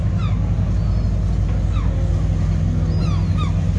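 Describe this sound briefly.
Many short, high-pitched animal calls, each falling in pitch, repeated over a steady low hum.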